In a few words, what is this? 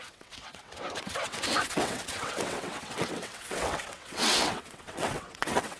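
footsteps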